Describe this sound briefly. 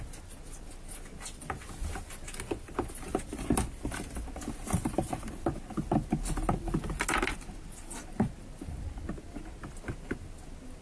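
A hamster's claws scratching and pattering on the floor of a plastic storage box, a steady scatter of small clicks and scrapes.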